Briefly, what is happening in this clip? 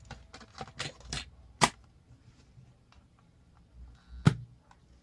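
Plastic clicks and rattles as a cassette is handled and loaded into the door of an Aiwa HS-PS100 portable cassette player.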